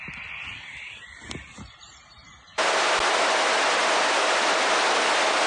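Yaesu transceiver tuned to 27.900 MHz FM giving out receiver static: a loud, steady hiss with a faint steady whistle in it, starting abruptly about two and a half seconds in. Before it, only faint outdoor quiet.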